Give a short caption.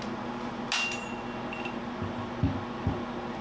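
Cordless drill driving a hole saw into a wooden countertop: the motor runs steadily with a few sharp knocks as the saw grabs.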